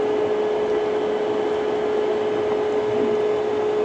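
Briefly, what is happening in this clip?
Steady kitchen-appliance hum with one constant tone.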